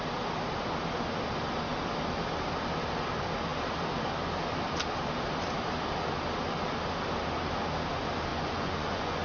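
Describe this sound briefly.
Steady rushing cockpit noise of a Boeing 737-400 in the climb: airflow over the flight deck with a low steady hum underneath.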